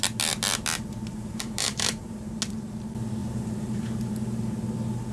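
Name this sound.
plastic film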